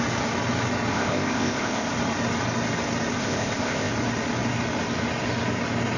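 Gas torch burning with a steady hiss and low rumble as its flame melts hot glue sticks.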